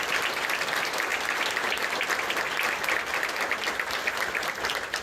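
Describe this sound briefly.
An audience applauding: many hands clapping in a dense, steady patter.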